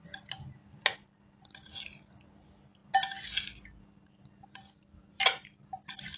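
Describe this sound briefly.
Metal spoon stirring in a glass bowl, clinking and scraping against the glass in short separate strokes with pauses between them, about a dozen times.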